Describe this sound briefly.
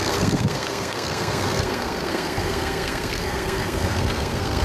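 A bicycle riding along a paved path: a steady rush of tyre and road noise with wind rumbling on the microphone.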